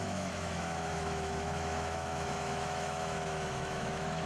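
Boat motor running steadily at constant speed, a hum with a slight drop in pitch about half a second in.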